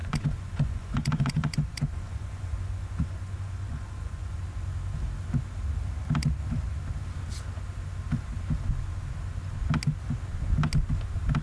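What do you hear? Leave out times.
Typing on a computer keyboard: irregular keystroke clicks in short runs with pauses, over a steady low hum.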